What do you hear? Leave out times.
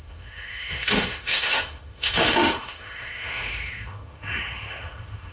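Young Guyana red-tailed boa constrictor hissing in short breathy puffs, several times, a defensive hiss from a snake stressed by shipping and handling.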